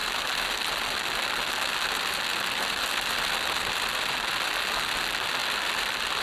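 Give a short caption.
Heavy monsoon rain pelting a car's windshield and roof, heard from inside the moving car along with the hiss of tyres on the wet road.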